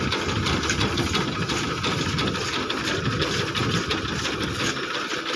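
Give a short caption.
Massey Ferguson tractor's diesel engine running steadily with its rear-mounted reaper working, cutting soybean; a continuous mechanical chatter over the engine.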